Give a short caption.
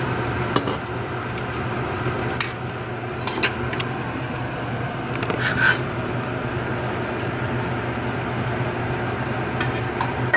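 Beaten egg frying in hot oil in a pan, with a steady sizzle over a low hum.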